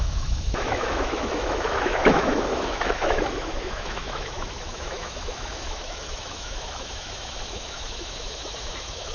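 Creek water running over a shallow gravel riffle, a steady rushing hiss that comes in abruptly about a second in and swells a little for a second or so, over a constant high insect drone.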